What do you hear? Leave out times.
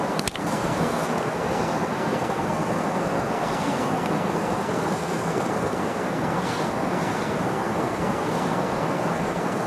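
Loud steady rushing noise with no speech, like a heavily boosted background hiss.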